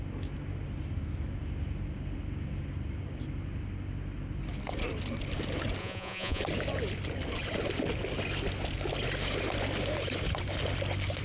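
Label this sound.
fish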